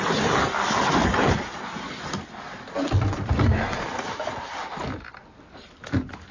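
Packaging rustling as a heavy portable power station is worked out of its cardboard box, then a few dull thumps and knocks as the unit is lifted and set down on the truck's tailgate.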